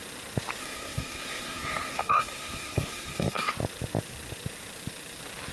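Newborn baby's small sleep noises: a short rising squeak about halfway through, among scattered soft clicks.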